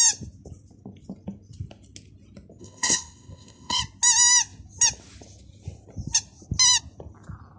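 A puppy chewing a pink rubber squeaky toy, squeezing out about seven loud, high-pitched squeaks at irregular moments. The first and the pair a little past halfway are the longest. Faint clicks of teeth and paws come between the squeaks.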